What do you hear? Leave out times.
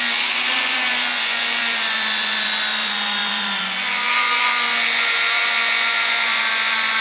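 Handheld rotary tool spinning a felt polishing wheel against a pocket knife's steel blades and plastic scales, buffing with metal polish. A steady motor whine that steps in pitch a few times as speed and load change.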